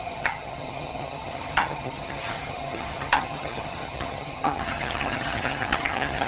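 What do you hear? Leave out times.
Ramen broth boiling in a pot with a steady bubbling.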